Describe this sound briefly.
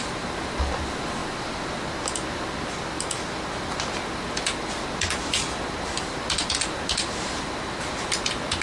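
Computer keyboard typing: sharp key clicks in irregular short bursts, separated by pauses.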